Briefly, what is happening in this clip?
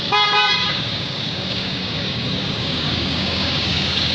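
Road traffic on a wet street: a steady engine hum with tyre hiss.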